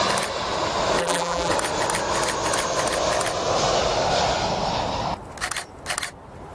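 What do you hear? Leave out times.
Jet noise of an Airbus A320 with CFM56 engines passing low overhead on final approach, a loud steady rush.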